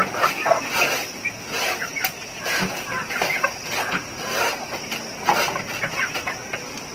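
Chickens clucking in short, scattered calls, with a few sharp knocks among them.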